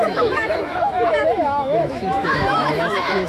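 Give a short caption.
Overlapping chatter of several people talking at once, with no single clear speaker.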